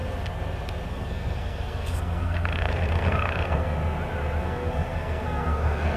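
Diesel engine of a Cat hydraulic excavator running with a steady deep rumble as it digs coal to load a dump truck.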